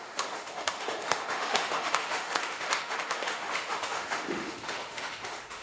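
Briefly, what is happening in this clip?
Theatre audience applauding the cast at the curtain call.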